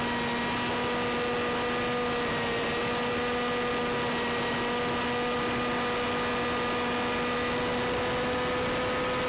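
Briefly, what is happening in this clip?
The motor and propeller of a small aircraft run steadily at an almost constant pitch, recorded very loud by a camera mounted on the airframe.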